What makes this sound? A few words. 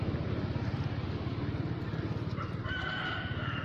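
motorbike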